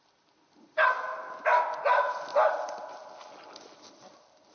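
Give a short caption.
Hunting laika barking in three bouts of quick, sharp barks with a short echo after each. It is baying at a small animal it has found, a marten.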